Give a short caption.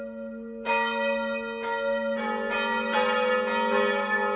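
Church tower bells ringing.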